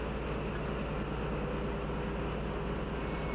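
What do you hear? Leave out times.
InterCity 125 (HST) diesel power car running at a station platform: a loud, steady engine sound.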